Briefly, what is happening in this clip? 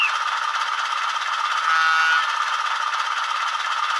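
Diesel shunter engine sound from a DCC sound decoder, played through a model locomotive's small speaker. A click comes first.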